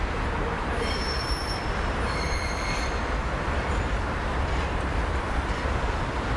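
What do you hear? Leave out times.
Steady rumble of city road traffic.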